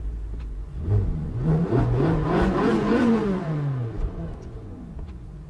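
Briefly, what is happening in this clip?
Ferrari 458 Speciale's V8 with a Fi aftermarket exhaust, heard from inside the cabin while driving. The revs climb and fall several times.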